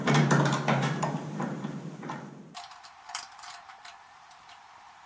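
Gloved hands handling metal parts: a run of light metallic clicks and clinks that thins to a few scattered clicks about halfway through.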